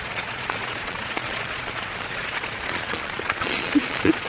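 Rain falling on a tent: a steady hiss scattered with sharp little taps of drops striking the fabric. Two brief low blips come near the end.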